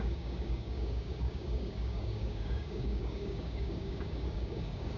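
Steady low rumble of a Metra commuter train in motion, heard from inside a passenger car.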